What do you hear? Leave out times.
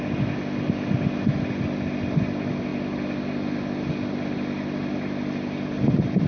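Trailer-mounted diesel pump set running steadily at a constant speed.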